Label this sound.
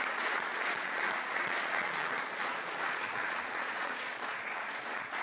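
audience applause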